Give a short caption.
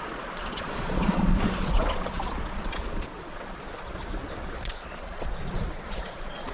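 Creek water running, with irregular splashing and sloshing of water rising and falling several times.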